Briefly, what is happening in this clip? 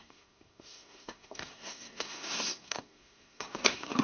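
Hands handling cardboard and foam packaging: irregular rustling, scraping and sliding of a cardboard shipping carton and its foam inserts as a watch box is pulled out, with sharp taps and clicks as the hinged presentation box is handled and opened.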